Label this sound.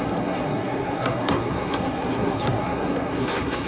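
laptop parts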